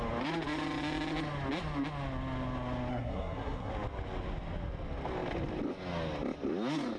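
Dirt bike engine revving as it is ridden over dirt, its pitch rising and falling with the throttle and gear changes. Near the end come several quick rev blips in a row.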